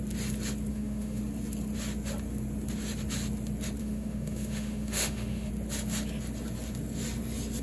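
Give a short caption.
Pancake batter sizzling on an electric griddle: scattered faint crackles over a steady low hum, as a silicone spatula slides under and flips the pancakes.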